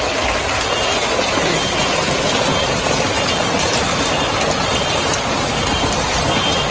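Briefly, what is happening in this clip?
Hail and heavy rain falling on a gazebo roof and a wooden deck: a steady, dense patter.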